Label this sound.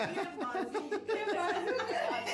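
laughter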